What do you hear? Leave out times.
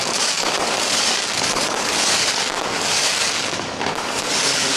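Fireworks going off in quick succession.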